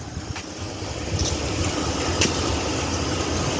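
A parked police car's engine idling, heard close to its front grille, with a few faint clicks over it.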